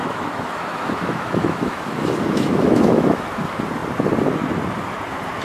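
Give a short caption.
Road traffic passing.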